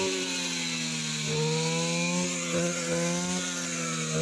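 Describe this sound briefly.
Petrol brush cutter engine running near full throttle while its blade cuts through grass, weeds and leafy brush.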